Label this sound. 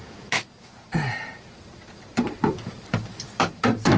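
bus bar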